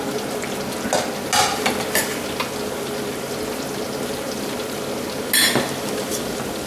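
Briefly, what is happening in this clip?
A metal spoon clinks against a skillet and a china plate as rice is topped with gravy and steak.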